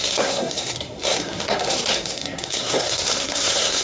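Packaging crinkling and crackling in the hands as a small makeup brush is unwrapped, with several sharper crackles along the way.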